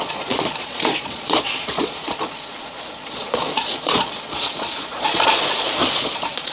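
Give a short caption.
A cardboard shipping box being opened by hand: a knife slitting the packing tape, the cardboard scraping and tearing, and the flaps rustling and knocking as they are pulled open. The sounds come as irregular scratches and sharp knocks, with no steady rhythm.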